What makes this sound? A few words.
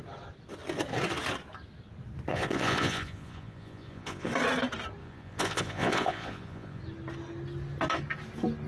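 shovel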